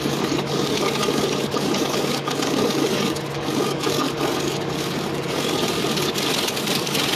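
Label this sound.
power tool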